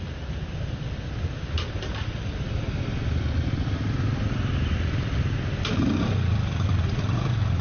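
Street traffic dominated by small motorbike and scooter engines running, the hum growing steadily louder. Two short sharp clicks come about one and a half and five and a half seconds in.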